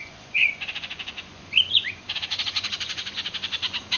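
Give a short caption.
Adult Baltimore orioles scolding with repeated rapid chattering rattles, mixed with short upward-sweeping whistled notes: alarm at a person near their fallen fledgling.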